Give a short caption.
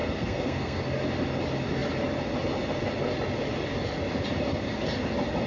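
Freight train wagons rolling past at speed, a continuous loud rumble of steel wheels on rail with steady ringing tones over it.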